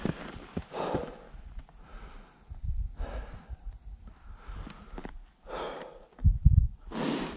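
A tired skier breathing while resting on a steep slope, a soft breath every second or two. A few low thumps near the end.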